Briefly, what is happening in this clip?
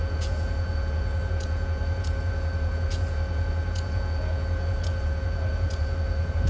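Diesel locomotives of a stopped work train running.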